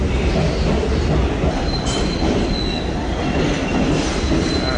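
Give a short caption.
New York City subway train moving through an underground station: a loud, steady rumble of wheels on rails.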